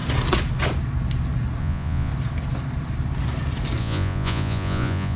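A box cutter slitting the packing tape on a cardboard box, a few short scrapes and rustles, over a steady low hum.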